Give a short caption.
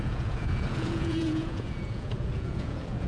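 A motor vehicle engine running with a steady low rumble.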